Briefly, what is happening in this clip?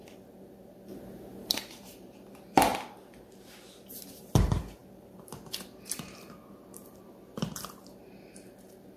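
Scattered soft clicks and knocks of a metal spoon and containers as mayonnaise and crema are spooned onto a tuna salad in a glass baking dish.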